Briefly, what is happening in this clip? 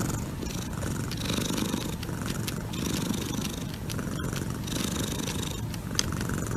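Tabby cat purring softly and steadily while a roller massager is worked over its cheeks, a sign of contentment; the purr swells and fades with each breath.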